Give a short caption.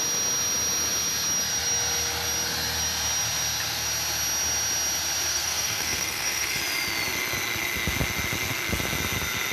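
Electric angle grinder with an abrasive cut-off disc cutting into a chrome motorcycle muffler.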